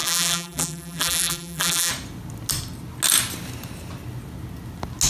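Small plastic LEGO pieces clicking and clacking in the hands and on a wooden floor as a little spinner is pulled apart and its parts set down: a string of short, sharp, irregular clacks.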